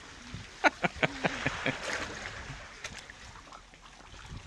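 Sea water splashing around a swimmer in the shallows: a quick run of short splashes about a second in, then a steady wash of water.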